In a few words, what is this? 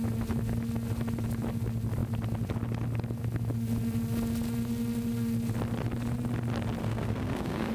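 drone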